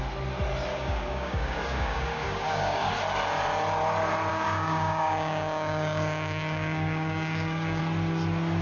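Lada rally car's four-cylinder engine under power as the car approaches and passes close by, loudest about three to five seconds in, then holding steady revs as it pulls away.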